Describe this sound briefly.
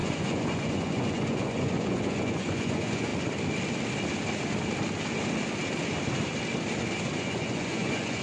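Open motorized rail inspection car running along the track: a steady engine drone mixed with wheel-on-rail rumble and a steady high whine.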